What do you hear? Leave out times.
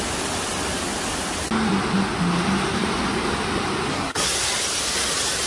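Steady rushing of water from small waterfall cascades in a rocky mountain stream.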